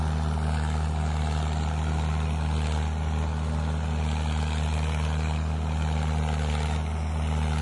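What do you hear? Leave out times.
Mahindra Arjun 555 DI tractor's diesel engine running steadily under heavy load as it hauls a fully loaded trolley through soft mud.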